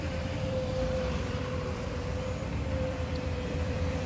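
Volvo hydraulic excavator's diesel engine running steadily, with a steady whine, as the bucket empties gravel into a dump truck's bed and swings back.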